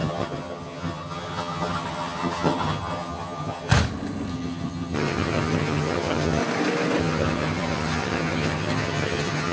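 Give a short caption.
LEGO Power Functions toy trains running on plastic track, a steady motor and wheel noise that shifts in character as the shot changes, with a few short sharp knocks.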